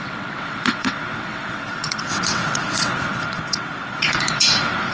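Two sharp computer mouse clicks a fifth of a second apart, a double-click about a second in. After it come faint keyboard taps as text is typed, with a short cluster of taps near the end and one more sharp click at the close.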